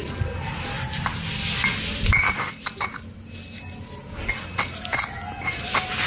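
Stone pestle grinding and mashing tempeh with turmeric in a stone mortar (Indonesian cobek and ulekan): steady gritty scraping and rubbing of stone on stone, with occasional sharp knocks, the loudest about two seconds in and another near the end.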